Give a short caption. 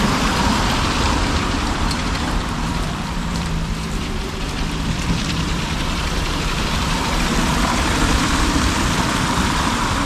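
Street ambience of road traffic: a steady rumble of passing vehicles.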